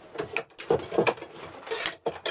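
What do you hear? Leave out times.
Handling sounds from a board glue-up.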